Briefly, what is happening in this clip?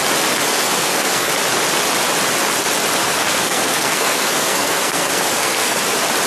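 Steady rain falling, an even hiss with no let-up or change in strength.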